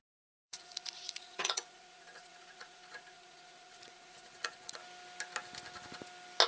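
Small metal clicks and taps of a screwdriver and loose parts being handled against the edger's metal motor housing on a wooden workbench, with a louder clack about six and a half seconds in. A faint steady hum runs underneath.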